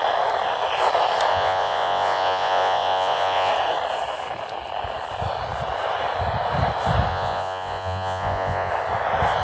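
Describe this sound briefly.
Static hiss from a Midland weather-band radio's speaker tuned to a weak NOAA Weather Radio channel, steady throughout, with a faint wavering signal showing through the noise.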